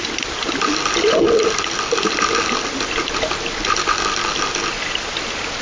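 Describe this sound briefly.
Underwater sound picked up by a camera held below the surface while snorkelling.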